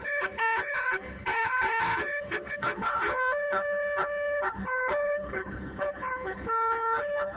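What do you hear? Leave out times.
Telolet basuri horn system playing a fast tune, its horn notes stepping one after another with several pitches sounding together, without pause.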